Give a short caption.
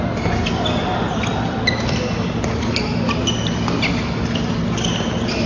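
Badminton doubles rally in a large hall: rackets striking the shuttlecock and shoes squeaking on the court mat, heard as many short sharp sounds and squeaks over a steady murmur of background chatter.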